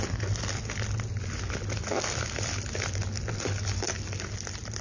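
Plastic padded poly mailer crinkling and crackling in irregular bursts as fingers pick at and pull its sealed end, trying to tear it open by hand without it giving way.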